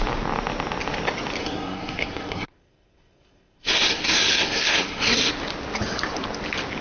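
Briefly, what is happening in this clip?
A dog chewing and crunching, in irregular clusters of short crackly bites with pauses between.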